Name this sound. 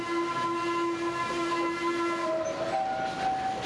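train whistle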